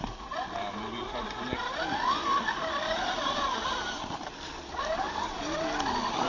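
Electric motors and gear drives of radio-controlled scale crawler trucks whining, the pitch rising and falling as the throttle is worked while they crawl over roots, in two spells with a short lull in between.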